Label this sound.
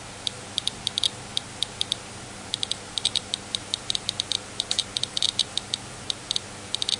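ion tester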